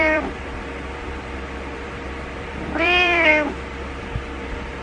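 Domestic cat meowing twice, about three seconds apart, each meow rising and falling in pitch, over a steady low hum.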